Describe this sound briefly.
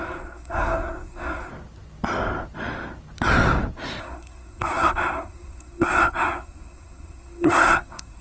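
A woman's heavy breathing and breathy sighs, one after another, with a couple of sharp clicks.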